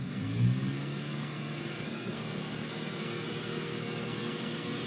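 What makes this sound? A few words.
car engine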